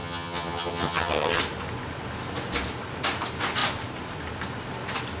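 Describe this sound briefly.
Kitchen knocks and clatters, like a door or drawer being worked and things handled.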